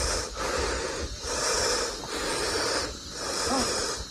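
A hiker breathing hard and rhythmically close to the microphone while climbing a steep mountain slope, with a breath in or out about every second.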